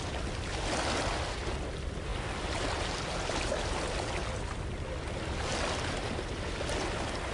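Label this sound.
soundscape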